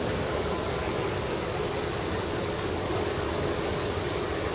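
Heavy farm machine's diesel engine running steadily under constant load, an even low drone with no change in pitch.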